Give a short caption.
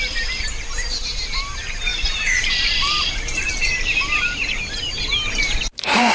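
Animal calls in three short recordings. First a dense chorus of many small chirps.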